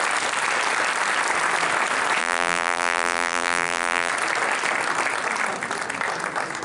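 Audience applauding, starting all at once and fading away near the end.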